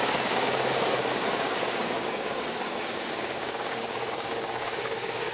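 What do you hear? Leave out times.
A Royal Navy Westland Sea King search and rescue helicopter flying low past.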